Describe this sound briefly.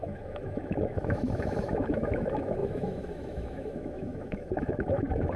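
Scuba breathing heard underwater.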